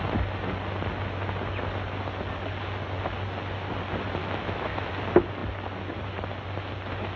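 Steady hiss and low hum of an old optical film soundtrack, with scattered faint crackles and one sharper click about five seconds in.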